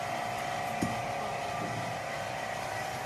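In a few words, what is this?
machine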